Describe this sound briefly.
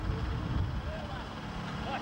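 Engines of vintage cars running at low speed as they drive slowly past on a grass track, with voices in the background.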